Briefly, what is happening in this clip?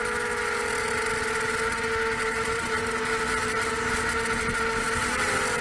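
A Pitbull 250 FPV racing quadcopter's four brushless motors and propellers whining steadily in flight, picked up by the onboard camera.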